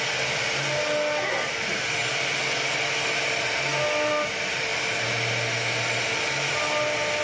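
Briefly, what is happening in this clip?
CNC router carving a wooden door panel: a steady whirring spindle.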